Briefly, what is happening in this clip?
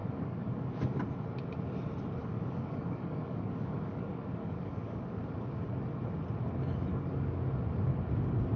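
A car heard from inside its cabin, running and rolling slowly.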